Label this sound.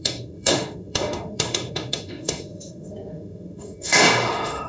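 cooking pot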